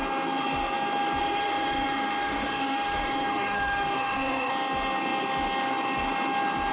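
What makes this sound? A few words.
mixer grinder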